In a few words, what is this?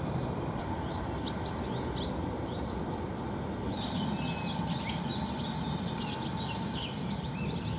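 songbird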